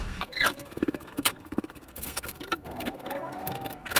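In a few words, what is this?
hand tools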